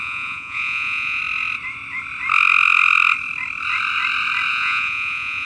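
Treefrogs calling in a steady chorus. One frog gives a much louder call lasting under a second, about halfway through, and faint short chirps sound in between.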